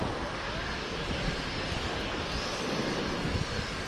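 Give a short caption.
Wind buffeting the microphone.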